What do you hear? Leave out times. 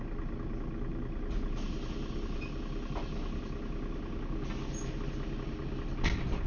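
Mercedes-Benz Citaro city bus's diesel engine running while the bus stands still.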